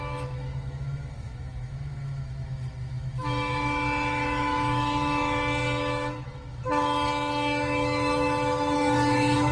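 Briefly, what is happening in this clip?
Road vehicles' engines running at a level crossing.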